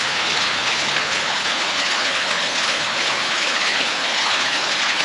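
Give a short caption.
Fountain water jets splashing steadily into a shallow round basin: a constant rush of falling water.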